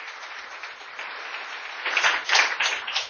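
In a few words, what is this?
applause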